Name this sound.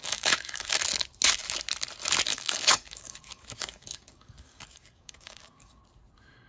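card pack wrapper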